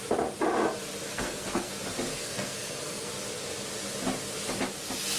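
Chopped eggplant sizzling in hot oil in a non-stick frying pan as it is stirred with a silicone spatula, with a few short knocks and scrapes of the spatula against the pan. The sizzle grows louder near the end.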